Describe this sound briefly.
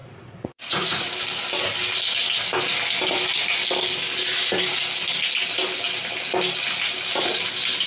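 Eggplant slices frying in hot oil in an iron kadai: a steady sizzling hiss with spitting crackles.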